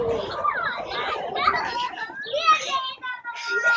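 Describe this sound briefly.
Young children's voices chattering and calling out over one another.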